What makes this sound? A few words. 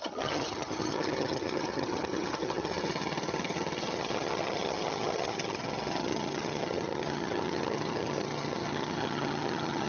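small engine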